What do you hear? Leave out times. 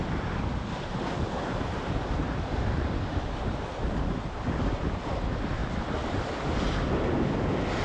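Wind buffeting the microphone over the steady wash of sea surf, with gusts rising and falling.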